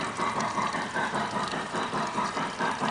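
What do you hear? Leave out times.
Lionel Legacy model of a Pennsylvania 2-10-4 J1a Texas steam locomotive with its onboard sound system.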